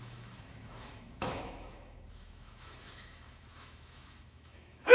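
A single sharp thud about one and a half seconds in. Near the end comes a sudden loud, held martial-arts shout (kihap), the yell that opens a one-step sparring exchange.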